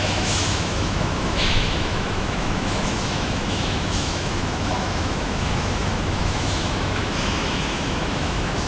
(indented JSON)
{
  "title": "lipari, s.bartolomeo - thunder and rain",
  "date": "2009-10-19 09:15:00",
  "description": "thunderstorm, seeking shelter in the cathedral",
  "latitude": "38.47",
  "longitude": "14.96",
  "altitude": "37",
  "timezone": "Europe/Berlin"
}